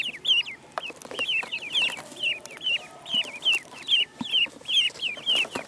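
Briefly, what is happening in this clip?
A crowd of ducklings peeping together.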